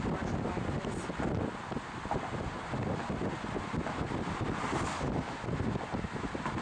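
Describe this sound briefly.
Wind buffeting the microphone over steady road noise from a car driving at speed.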